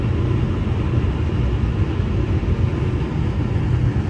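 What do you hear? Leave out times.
Biosafety cabinet blower and its airflow running, a steady storm-like rush with a strong low rumble.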